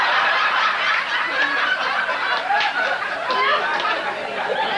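A roomful of people laughing and chuckling, many voices mixed together.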